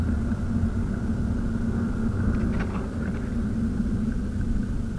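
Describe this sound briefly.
Steady low rumble of a car driving in traffic, engine and road noise heard from inside the cabin.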